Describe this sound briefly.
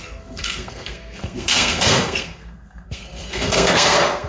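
Rolled-up bundle of wooden bed slats handled and set into a wooden bed frame, knocking and sliding against it in several short bursts of scraping and clatter.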